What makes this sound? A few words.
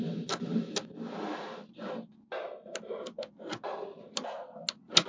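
magnetic balls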